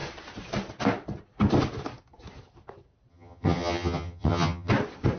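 Cardboard shoebox being handled and opened: sharp knocks and thunks of the box and lid, with rustling of paper between them, and a short pause about halfway through.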